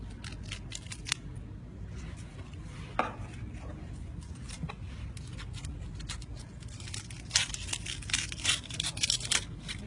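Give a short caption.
Kitchen knife cutting and prising open red onions, their dry papery skins crackling and tearing in short, crisp snaps.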